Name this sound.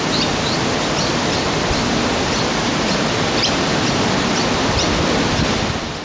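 bird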